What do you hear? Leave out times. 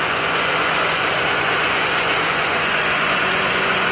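Fire engines' diesel engines running steadily to drive the hose pumps, a low hum whose pitch steps to a new level a few times, over a constant rushing hiss of hose water and the burning building.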